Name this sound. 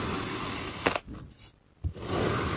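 kinetic sand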